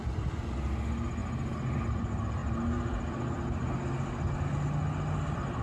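A motor vehicle engine running: a steady low rumble with a faint hum that shifts slightly in pitch.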